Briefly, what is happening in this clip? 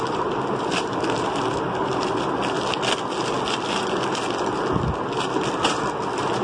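Clear plastic sleeve crinkling in short, sharp crackles as it is handled and pulled off a new wallet, over a steady background hiss.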